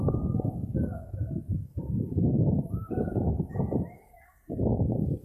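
Rumbling, crackling noise on a phone's microphone from handling or wind buffeting, coming in loud, irregular bursts with short gaps, with faint voices behind it.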